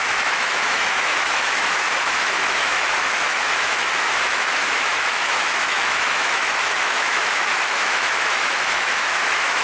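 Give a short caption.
Concert hall audience applauding steadily at the close of a live piano concerto performance.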